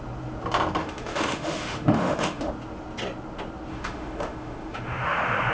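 A scatter of clicks and rubs from handling at the radio desk, then about five seconds in the steady hiss of a ham radio receiver comes up through its speaker: band noise on the 20-meter band, louder than the handling.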